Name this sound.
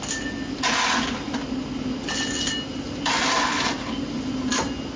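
spoon and bowl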